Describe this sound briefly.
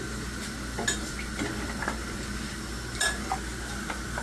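A metal spoon clinking and scraping against a frying pan and a glass cup as hot oil is spooned out of the pan, with a faint sizzle of the oil underneath.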